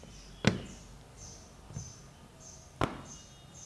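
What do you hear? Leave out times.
Plastic toy dinosaurs being set down, knocked together and picked up on the hard lid of a washing machine: about a dozen separate knocks and clacks.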